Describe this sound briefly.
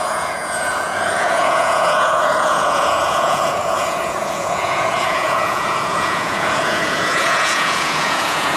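Radio-control model jet turbine engines: a thin high-pitched turbine whine over a loud rushing jet roar.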